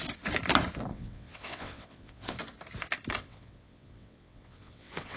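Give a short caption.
A DVD case and its cardboard slipcover being handled: bursts of rustling and sliding, with sharp clicks of the plastic case.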